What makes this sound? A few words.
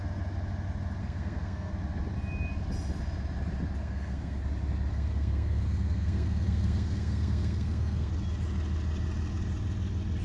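freight train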